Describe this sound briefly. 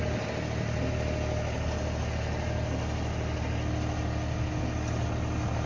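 A vehicle engine running steadily at an even speed.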